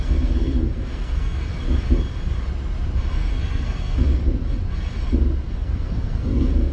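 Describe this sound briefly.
Inside a Metrolink commuter train coach in motion: a steady rumble of wheels on rail.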